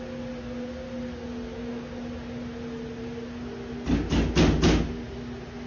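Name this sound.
door knock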